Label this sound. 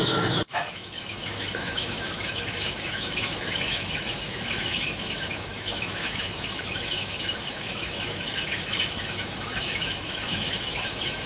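aquarium water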